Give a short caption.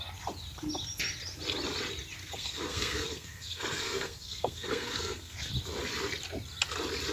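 Calf suckling at its mother's udder.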